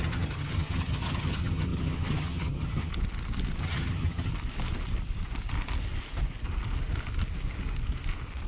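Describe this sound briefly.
Mountain bike riding fast down a dirt singletrack: wind buffeting the microphone in a heavy, irregular rumble, with tyres crunching over the dirt and the bike clattering and rattling over bumps.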